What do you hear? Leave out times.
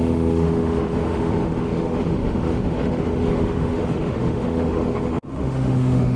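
Motorboat engine running steadily at speed while towing a banana boat, over a rushing hiss of water and wind.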